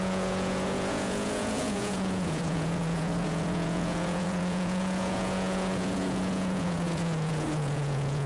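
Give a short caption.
Single-seater race car's engine heard from the cockpit on track.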